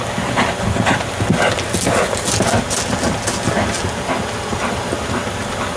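Hoofbeats of a ridden Quarter Horse gelding on dry pasture ground as it goes by, an uneven run of dull thuds that is loudest about two to three seconds in and then fades away.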